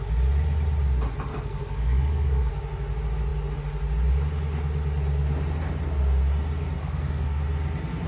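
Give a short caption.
1971 GMC full-size pickup's engine under load as the truck crawls over boulders on 43-inch tyres.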